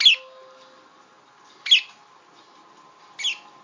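Pet budgerigars (Australian parakeets) giving three short, sharp, high-pitched calls, about one and a half seconds apart, the last one softer.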